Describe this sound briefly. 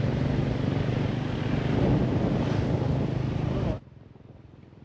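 Wind blasting the microphone over a motorcycle engine's steady hum on a moving bike.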